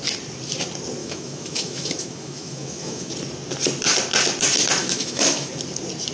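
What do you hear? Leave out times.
Tarot cards being handled, shuffled and laid out one at a time.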